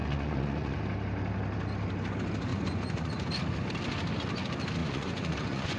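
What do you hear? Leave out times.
Powertrac 445 tractor's diesel engine running steadily under load while driving a mounted paddy reaper, heard close from the driver's seat, with scattered sharp clicks from the working machinery.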